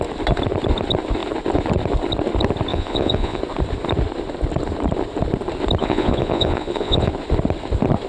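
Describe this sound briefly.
Scott Speedster CX cyclocross bike rolling through fresh snow.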